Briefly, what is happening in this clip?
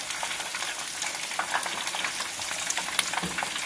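Hot deep-frying oil sizzling and crackling steadily, with frequent small sharp pops, as freshly fried whole quails drain in a metal strainer over the pot.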